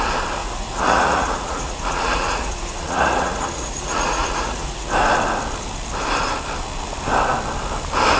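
A man breathing hard and fast in rapid, regular breaths, the excitement just after shooting a buck with a bow.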